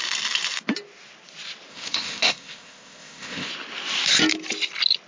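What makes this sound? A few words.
frying bacon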